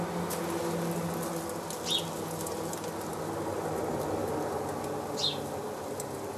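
Two short, high, falling bird chirps about three seconds apart, over a steady low buzz.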